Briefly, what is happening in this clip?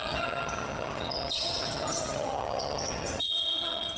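Basketball bouncing on a wooden gym court, with players' calls and sneaker squeaks echoing in the hall.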